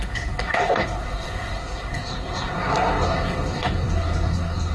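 Sharp clicks and clinks of a plastic condiment container and spoon as condiments are spooned out, the loudest a pair of clicks about a second in and another near the end. A low steady hum comes in about three seconds in.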